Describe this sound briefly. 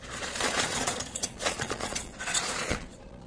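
Crinkly plastic biscuit tray rustling and crackling as rectangular biscuits are pulled out, with the biscuits clicking and clattering into an aluminium pot.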